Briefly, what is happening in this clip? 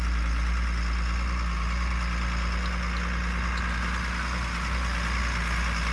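Engine of a 1991 Chevrolet Kodiak tandem-axle dump truck running as the truck drives across a field.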